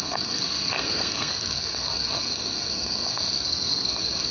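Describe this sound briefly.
Steady high-pitched insect chorus from the forest.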